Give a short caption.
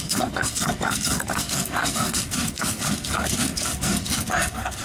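A stone roller (nora) rocking back and forth on a stone grinding slab (shil), crushing dry-fried spices into a paste.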